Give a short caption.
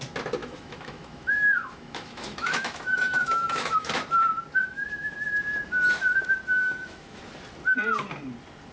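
A person whistling a slow tune: clear single notes held and sliding between pitches.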